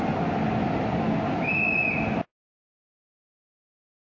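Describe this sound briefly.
EN78 electric multiple unit running into the station and slowing, with steady rolling noise and a motor whine that falls in pitch as it brakes.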